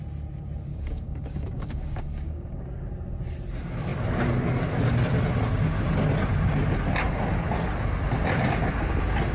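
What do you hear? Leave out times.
Vehicle cab noise: a low, steady engine and heater-fan rumble inside a truck cab.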